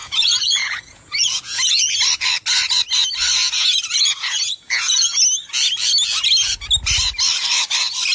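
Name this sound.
lorikeet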